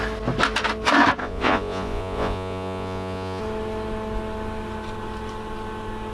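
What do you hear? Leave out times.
Scattered metallic clanks and knocks as the steel bender and its mount are handled and fitted, over a steady shop hum made of several constant pitches.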